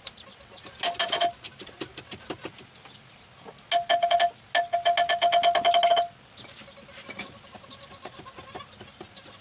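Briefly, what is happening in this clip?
Wooden beaters of a bamboo gamelan windmill clattering against slotted bamboo tubes as the axle is turned by hand, in about eight short bursts of rapid knocks. Several bursts ring with a clear note.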